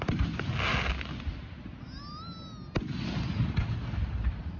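Aerial fireworks going off: quick sharp pops and crackling in the first second, then two loud bangs of bursting shells about three and four seconds in.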